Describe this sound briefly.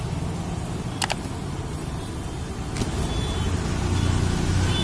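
Steady low rumble of street traffic.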